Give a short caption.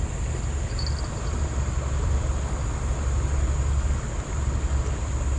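Steady high insect drone from crickets over a low, even rush of background noise.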